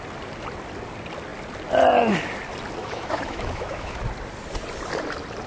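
Shallow mountain river rushing steadily over rocks around someone lying in it. About two seconds in, a man's voice gives one short, loud exclamation falling in pitch, not a word.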